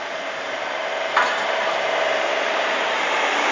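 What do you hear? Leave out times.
A vehicle passing out of sight.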